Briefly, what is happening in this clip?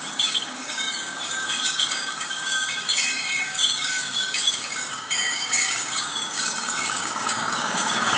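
Irregular metallic clinking and jingling over outdoor road noise.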